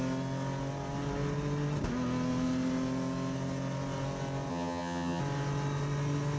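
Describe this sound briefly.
V6 race car engine heard from inside the cockpit, pulling hard through the gears.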